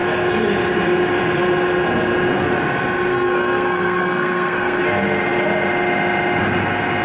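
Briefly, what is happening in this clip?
Davi CNC plate roll running a program empty, with no plate in the rolls.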